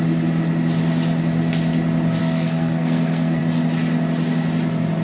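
A steady mechanical hum from a machine running in the room, holding a few constant low tones, with a couple of faint ticks.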